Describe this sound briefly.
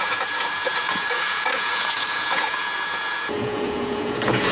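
Kitchen knife slicing through a ripe tomato on a plastic cutting board: soft scraping cuts, with now and then a sharp tap of the blade on the board, over a steady low hum.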